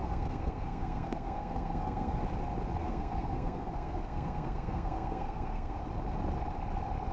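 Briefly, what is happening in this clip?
Royal Enfield Himalayan motorcycle cruising steadily, its engine running evenly under a heavy, constant low rumble of riding noise.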